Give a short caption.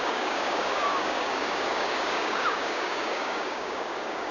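Ocean surf breaking and washing up the shore: a steady, unbroken rush of noise.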